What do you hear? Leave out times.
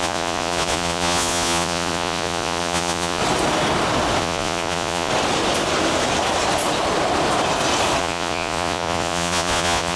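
Freight train of autorack cars passing close by at speed: a loud, steady rumble and rattle of steel wheels on the rails.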